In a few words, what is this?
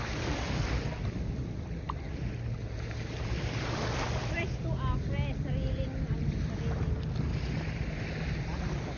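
sea waves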